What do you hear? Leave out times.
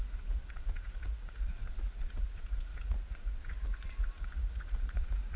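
Wind buffeting a body-worn camera's microphone as a runner runs, with a low rumble that pulses in a regular rhythm of the runner's strides and footfalls.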